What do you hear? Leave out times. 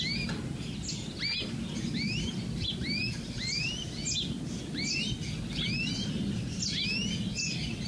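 European goldfinch singing: a continuous run of quick, high, twittering chirps, many of them rising. Beneath it runs a low, steady rumble of background noise that grows gradually louder.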